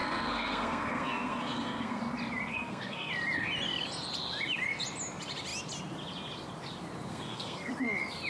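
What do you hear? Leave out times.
Songbirds singing in short chirping phrases that come in several bursts, over a steady background noise.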